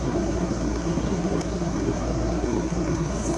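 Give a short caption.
A vehicle engine idling steadily, with a faint steady high tone above it.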